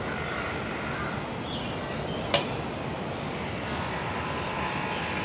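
Steady background noise of a moderate outdoor setting, with one short sharp click a little under two and a half seconds in.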